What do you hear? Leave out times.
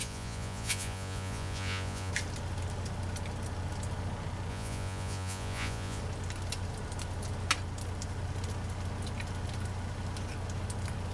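Chorizo sizzling and crackling in a skillet, with scattered sharp pops and clicks, over a steady low hum.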